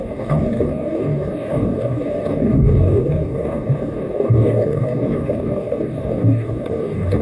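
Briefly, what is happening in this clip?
Muffled underwater sound heard through a camera's waterproof housing: an uneven low rumble of moving water, with a few faint clicks.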